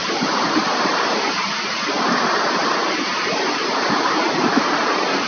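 Steady rushing of flowing water, an even hiss-like wash with no clear rhythm.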